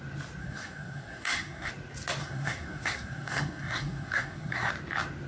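Soft crackling clicks, about two a second, as a wad of cat hair is pulled off the rubber nubs of a pet-grooming glove. The first, a sharper snap about a second in, is the loudest.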